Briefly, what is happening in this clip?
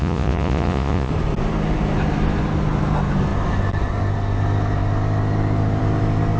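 Honda MSX125SF's 125 cc single-cylinder four-stroke engine running at speed on the road, with wind rushing over the microphone.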